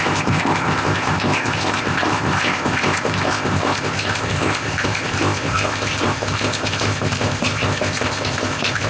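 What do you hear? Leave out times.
Mid-2000s GE WCSR2090D2WW top-load washer agitating a large load: water sloshing and splashing around the clothes over a steady low motor hum.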